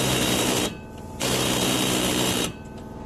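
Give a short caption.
Pneumatic air hammer with a punch bit hammering up against the underside of a stuck electric PTO clutch on a Toro TimeCutter Z4220 zero-turn mower.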